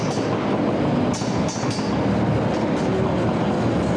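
Combat robots clashing: metal rattling and clattering against each other and the arena floor, with two short harsh scraping bursts about one and a half seconds in.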